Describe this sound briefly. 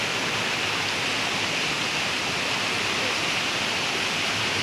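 Mountain stream rushing and cascading over boulders: a steady, unbroken rush of white water.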